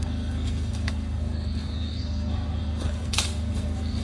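Outdoor background: a steady low hum with faint, short high chirps, broken by a few sharp clicks, the loudest a little after three seconds in.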